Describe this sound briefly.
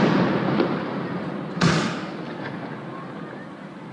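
Aerial firework shells bursting overhead.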